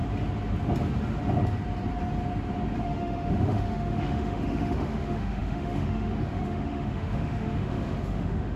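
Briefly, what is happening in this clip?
Inside a Scania K230UB city bus under way: the rear-mounted five-cylinder diesel engine and drivetrain running with steady road and tyre noise.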